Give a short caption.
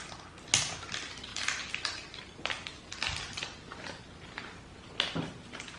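Crinkling candy wrappers as individually wrapped Kasugai Frutia strawberry gummies are unwrapped: irregular small crackles and rustles, with a few sharper crackles.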